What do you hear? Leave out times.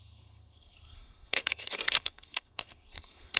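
Metal binding hardware on a split monoski being handled with gloved hands.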